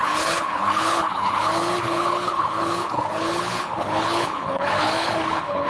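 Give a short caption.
Car engine held at high revs.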